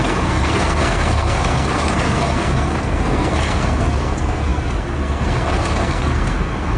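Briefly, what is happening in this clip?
Hurricane wind and driving rain buffeting a building: a steady, deep rushing noise that swells and eases with the gusts.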